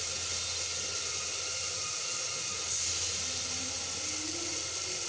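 Spice masala frying in oil in a steel pot, a steady sizzling hiss, with a short tap about a third of half a second in.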